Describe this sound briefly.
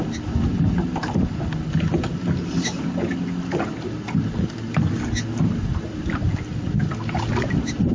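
Small fishing boat's machinery humming steadily at a low pitch, with many scattered small knocks and clicks of gear on deck.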